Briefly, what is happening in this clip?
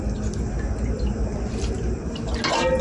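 Water dripping and splashing in a metal pot as whole fish are rinsed in it by hand.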